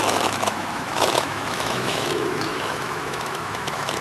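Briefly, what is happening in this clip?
Rustling and crunching handling noises with a few sharp clicks.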